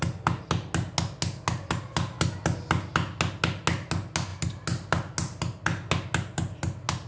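Wooden meat mallet pounding slices of raw meat on a plastic cutting board, a steady run of dull knocks about three a second. The meat is being flattened so that its fibres crack and tenderise.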